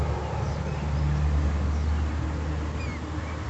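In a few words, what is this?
birds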